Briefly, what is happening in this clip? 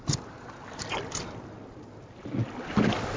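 Shallow rock-pool water sloshing and trickling and wet seaweed rustling as a hand works in the pool to pull out a lobster, with a few short sharp clicks and knocks.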